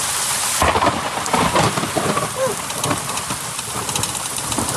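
Torrential thunderstorm rain, with drops striking the microphone directly in loud, irregular knocks and clicks. About a second in, the sound suddenly turns muffled.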